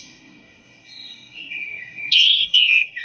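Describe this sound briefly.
Oriental magpie-robin (kacer) singing.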